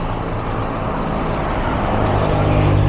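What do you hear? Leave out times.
Motor vehicle engine running nearby.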